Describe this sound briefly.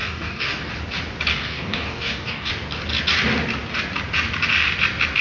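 Scissors snipping through paper in quick repeated cuts, with the paper rustling as it is handled.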